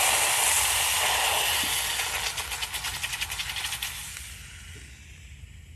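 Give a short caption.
Hot aluminum casting quenched in a bucket of water.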